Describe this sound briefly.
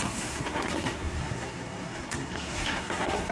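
Pages of a thin paper instruction booklet being turned and handled, making short, irregular paper rustles and clicks.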